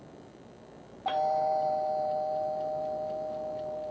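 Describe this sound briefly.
A low rumble.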